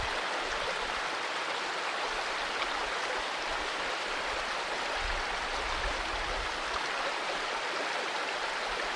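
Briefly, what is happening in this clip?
Shallow rocky stream running over and between boulders: a steady rushing, babbling flow of water.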